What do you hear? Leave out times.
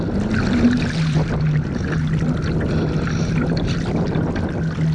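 Water rushing and splashing against the hull of a radio-controlled Laser model yacht, heard close up from a deck-mounted camera, with wind buffeting the microphone. A low hum that shifts up and down in pitch runs underneath.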